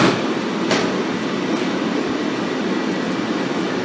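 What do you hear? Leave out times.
Steady hiss of room noise.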